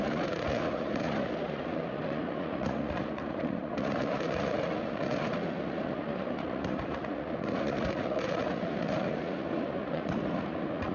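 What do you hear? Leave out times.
Aerial firework shells bursting in a dense, unbroken barrage of bangs and sharp crackles.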